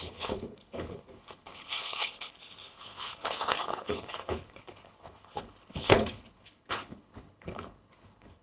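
White tissue-paper stuffing crinkling and rustling as it is pulled out of a pair of flip flops, followed by scattered soft knocks and taps of the sandals being handled; the sharpest knock comes about six seconds in.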